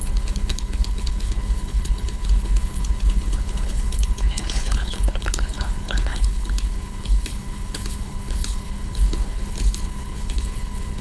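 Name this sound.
fingernail tapping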